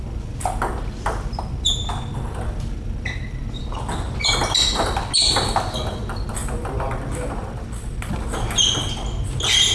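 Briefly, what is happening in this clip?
Table tennis rallies: the celluloid-type ball clicking off bats and table in quick exchanges, several rallies with pauses between them.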